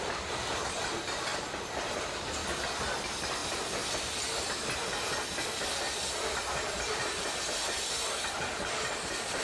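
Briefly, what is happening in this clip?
Freight train's covered hopper cars rolling steadily past at close range, a loud continuous rumble with the steel wheels clicking and clattering over the rails.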